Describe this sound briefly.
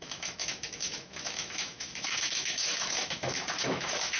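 Plastic bag of small foam beads crinkling as it is squeezed and shaken, the beads rattling against the plastic in rapid crackly runs with short pauses.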